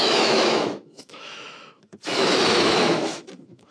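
A man blowing two hard breaths into a blue rubber balloon, inflating it. Each breath is a loud rush of air lasting about a second: the first at the start, the second a little past two seconds in.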